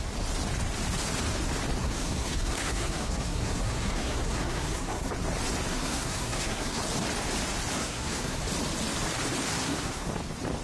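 Sea water rushing and splashing along a small sailing boat under way, with heavy wind noise on the microphone. The rush swells in surges every few seconds.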